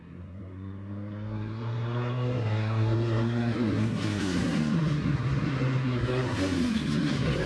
Brands Hatch GP Circuit, West Kingsdown, Longfield, UK - WSB 2003 ... superbike qualifying ...
world superbikes 2003 ... superbike qualifying ... one point stereo mic to minidisk ... time approx ...